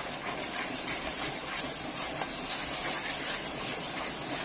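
Spiced tomato and green-chilli paste sizzling in hot mustard oil in a metal kadai, a steady high hiss. A metal spatula stirs and scrapes through it, giving light scraping ticks.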